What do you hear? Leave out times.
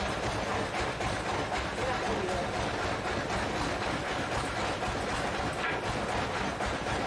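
Sawmill machinery running steadily with a continuous rattling clatter.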